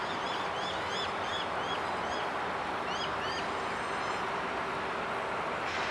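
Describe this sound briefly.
Birds calling in fast repeated chirping series, over a faint steady drone of diesel locomotives approaching in the distance.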